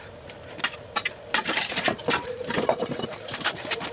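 A shovel scraping and knocking against a concrete paver and packed soil: a string of irregular sharp strikes and scrapes, starting about a second in, over a steady machine hum.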